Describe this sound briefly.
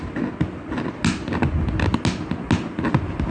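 Fingers tapping, knocking and rubbing on a cardboard box: a string of sharp, irregular taps over low handling rumble.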